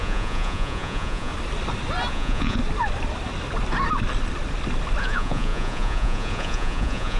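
Shallow river water running over rocks, with a steady low rumble of wind on the microphone that gets louder about three and a half seconds in. Distant voices of canoeists call out now and then.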